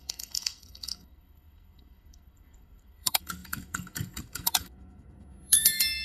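Light taps, then a quick run of clicks as a whisk strikes the side of a ceramic bowl while beating batter. About five and a half seconds in, a bright bell-like chime rings out loudly and fades away.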